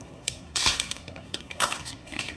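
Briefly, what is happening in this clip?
Kinder Joy egg being opened by hand.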